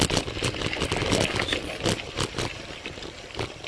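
Road bike riding noise: a low rumble with irregular clicks and rattles from the bike, growing sparser and quieter toward the end.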